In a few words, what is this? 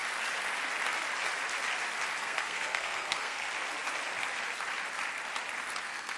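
applause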